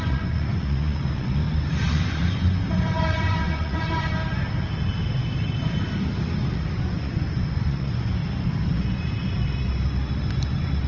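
Steady low rumble of background traffic. A few seconds in, a horn-like tone sounds for two or three seconds. Faint small clicks come near the end.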